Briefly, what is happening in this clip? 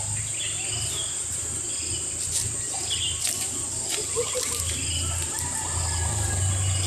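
Insects trilling in a steady high drone.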